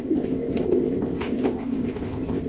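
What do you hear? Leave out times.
Many domestic pigeons cooing together in a low, overlapping chorus, with scattered faint clicks.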